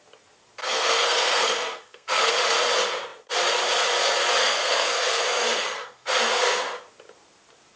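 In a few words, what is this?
toy motor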